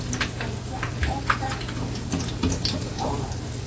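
Egg-battered stuffed chayote slices frying in hot oil in a skillet: a steady sizzle with many quick crackles and pops of the oil.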